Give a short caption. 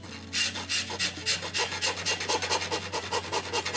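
An electric plunge router running steadily as it cuts around the wooden felloe of a buggy wheel, its whine wavering a little with the cut.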